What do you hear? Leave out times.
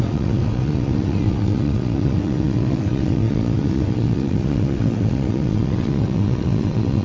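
Jet engine and airflow noise of a Boeing 737-900ER, heard from inside the cabin: a steady, unchanging drone with several held tones above it.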